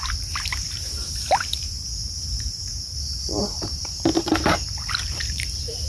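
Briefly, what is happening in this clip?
Steady high-pitched insect chorus, with small splashes and trickles of water as hands move snails through shallow muddy water.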